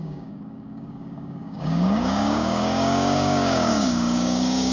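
Toyota Sequoia's 4.7-litre V8 running through its custom aftermarket exhaust: low and steady at first, then about two seconds in it gets louder and revs up smoothly, eases back down, and settles into a steady, slightly higher drone.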